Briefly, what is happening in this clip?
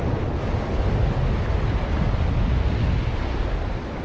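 Ocean swell breaking and washing over rocks, with wind buffeting the microphone.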